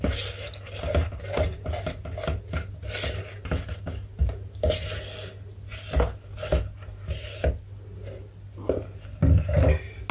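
A spatula scraping and tapping against plastic mixing bowls as a melted cocoa butter mixture is scraped out and stirred into baking soda and citric acid powder: many short irregular clicks and scrapes. Near the end come a few louder knocks as a bowl is handled and set down, over a low steady hum.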